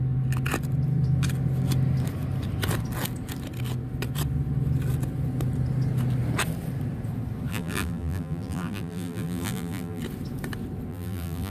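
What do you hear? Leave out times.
Hand digger scraping and stabbing into grassy soil, with scattered sharp clicks and crunches.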